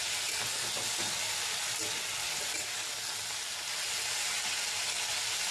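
Potato and pointed gourd (parwal) strips sizzling in oil in a steel kadhai, stirred with a metal spatula that clicks against the pan a few times.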